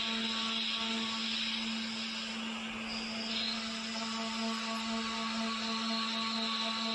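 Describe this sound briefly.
CNC router spindle running with a thread mill cutting threads into an aluminium plate: a steady whine under a cutting hiss that swells and fades over and over as the tool works around the hole.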